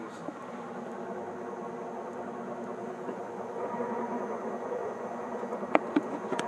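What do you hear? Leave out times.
Allen MAT drill press running with a steady machine hum.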